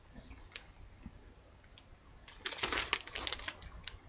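Plastic bags rustling and crinkling as they are handled. The first half is quiet with a few faint ticks, then a dense run of crackles starts about halfway through.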